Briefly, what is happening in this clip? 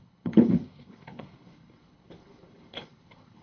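Hammer blows on a screwdriver seated in a tight, soft screw in an angle grinder's gear head, to shock it loose.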